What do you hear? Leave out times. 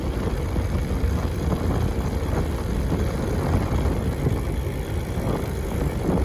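Rush of wind on the microphone with tyre noise from a gravel bike rolling along a paved road.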